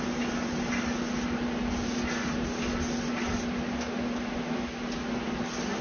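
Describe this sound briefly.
Airless spray gun hissing as it atomises coating onto cabinet doors, with a few short breaks between passes, over a steady low hum.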